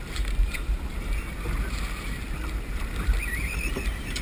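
Low, uneven rumble of wind buffeting the microphone over a choppy sea, with a few faint clicks.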